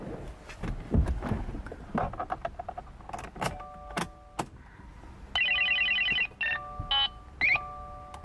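2016 Subaru WRX's dashboard warning chimes: a repeating key-in-ignition chime, then a louder rapid beeping for about a second and a few short beeps as the ignition is switched on. Clicks of the key and interior handling come before the chimes.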